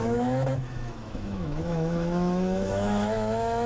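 Single-turbo Mazda RX-7 FD3S's 13B twin-rotor rotary engine, heard from inside the cabin, pulling hard with its pitch climbing. About a second in it breaks off for a gear change, its note dips, then it pulls again with a slower, steady rise in pitch.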